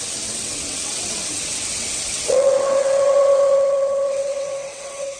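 A small steam locomotive hissing steam, then sounding its steam whistle: one long steady note that starts sharply about two and a half seconds in and fades out near the end, as the train pulls away.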